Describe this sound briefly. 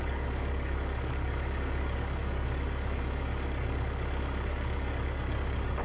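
TYM 574 tractor's diesel engine running close by.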